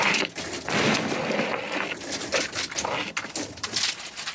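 Oyster shells clattering and scraping on a wooden table as they are sorted by hand, in irregular bursts of knocks and rattles.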